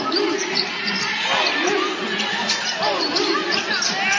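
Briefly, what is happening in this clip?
A basketball being dribbled on a hardwood court, the bounces heard over a steady hum of voices in a large arena.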